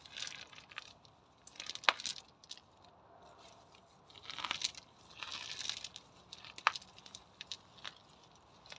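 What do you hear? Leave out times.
Weeds being pulled by hand from a bed of river pebbles: irregular rustling and crunching as stems and roots come out of the ground, with a few sharp clicks of pebbles knocking together.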